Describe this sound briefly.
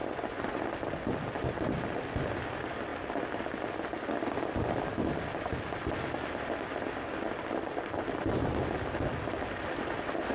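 Aerial fireworks bursting.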